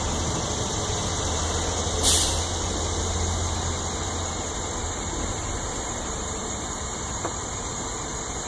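Laser engraver running a burn: a steady whir of its cooling fan and stepper motors driving the turntable, with a low hum that fades out around the middle. A brief hiss about two and a half seconds in.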